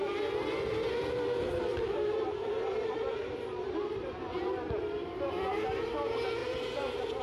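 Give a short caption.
Kart cross buggy engines running at race speed, their pitch rising and falling continuously as the karts accelerate and lift around the dirt track.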